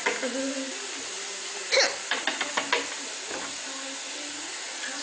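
Scattered light clicks and taps from plastic toy figures being handled on a wooden table, with one sharper click about one and a half seconds in, over a steady hiss.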